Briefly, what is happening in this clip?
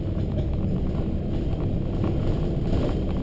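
A Volvo B7RLE single-deck bus under way, heard from inside the cabin: its rear-mounted six-cylinder diesel engine running with steady low rumble and road noise, building slightly as the bus moves on.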